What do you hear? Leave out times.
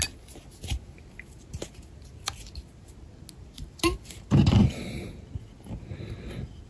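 Small scattered clicks and taps of a craft knife blade and a thin metal plate being handled against a die-cast metal model car body.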